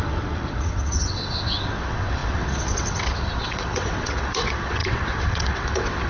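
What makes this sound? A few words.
birds, spatula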